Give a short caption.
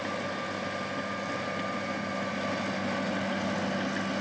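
Caterpillar crawler dozer's diesel engine running steadily as the dozer tracks over and packs chopped corn silage.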